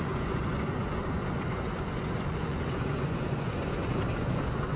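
Automatic car wash working over a car, heard from inside the cabin: a steady rush of water spray and scrubbing brushes against the glass and body.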